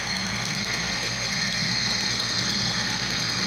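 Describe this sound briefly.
HO-scale sound-equipped diesel locomotive running under load.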